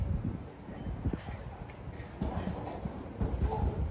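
Quick, irregular soft thuds of sneakers landing on artificial turf as the feet alternate in bench mountain climbers.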